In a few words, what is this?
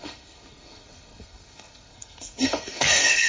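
cat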